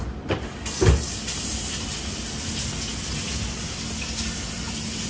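Kitchen tap running into a sink, a steady hiss of water starting about half a second in, after a couple of knocks and a low thump.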